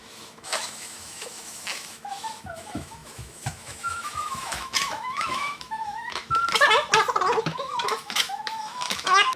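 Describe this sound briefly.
A long spiral latex balloon being blown up by mouth: puffs of breath pushed into it.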